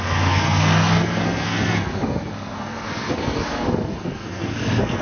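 Pickup truck engine revving, stuck in deep mud: held at high revs for about two seconds, then easing off, with wind on the microphone.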